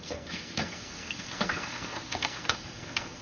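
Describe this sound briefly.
Vinegar poured from a jug over shredded callaloo leaves coated in baking soda in a stainless steel bowl, a soft hiss of liquid on the leaves.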